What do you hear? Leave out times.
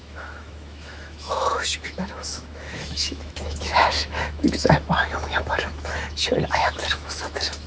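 Footsteps.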